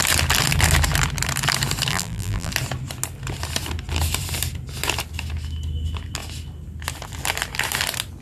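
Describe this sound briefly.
Crinkly plastic snack packets and sweet wrappers rustling and crackling as they are handled, with some tearing of wrapper.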